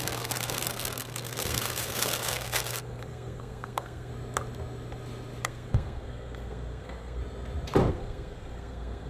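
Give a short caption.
A silicone spatula stirring thick, syrupy pecan pie filling in a stainless steel bowl.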